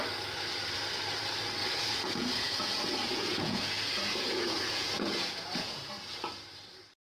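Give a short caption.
Beef and masala sizzling in a cooking pot while a spoon stirs it, knocking and scraping against the pot several times.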